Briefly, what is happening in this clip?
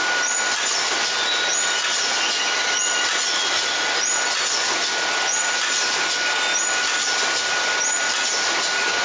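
Multi-track pouch packaging machine (vertical form-fill-seal, four-side seal) running steadily.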